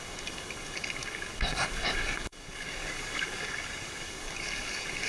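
Water lapping and trickling against a plastic sit-on kayak hull at sea, with one sharp knock a little under two seconds in.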